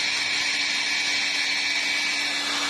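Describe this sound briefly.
Electric heat gun running steadily.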